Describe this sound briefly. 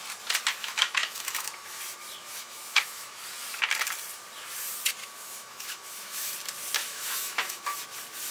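Crackling, rustling and scratching of a thin sheet of pressure-sensitive wood veneer as hands handle it and rub it down onto a wooden cabinet panel, coming in uneven bouts.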